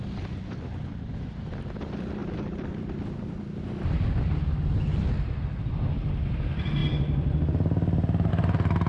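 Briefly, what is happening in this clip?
Motorcycle engine running under way, with road and wind noise.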